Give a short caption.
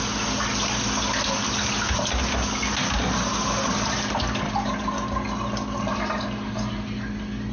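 Kitchen faucet running into a sink as a steady hiss, with a couple of sharp clinks.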